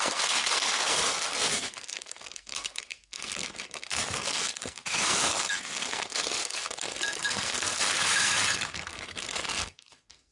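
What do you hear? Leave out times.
Small plastic zip-lock bags of foam balls and plastic beads crinkling and crackling as they are squeezed and handled, with the beads shifting inside.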